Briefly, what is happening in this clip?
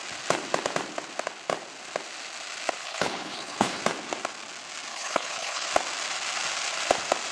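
Aerial fireworks shells going off.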